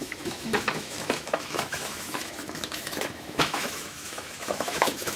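Paper leaflets and a plastic bag rustling and crinkling as packaging is handled, with scattered small taps and clicks.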